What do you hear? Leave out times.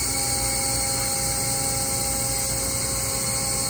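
Steady mechanical hum and whine of the Mount Shosha ropeway station machinery, over a constant high buzz of insects.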